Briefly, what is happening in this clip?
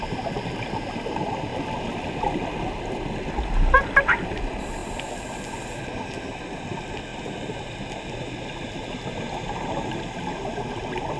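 Muffled underwater sound through a camera housing: a scuba diver's breathing.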